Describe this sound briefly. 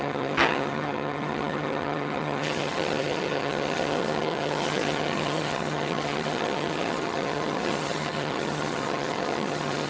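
Electric belt sander running steadily.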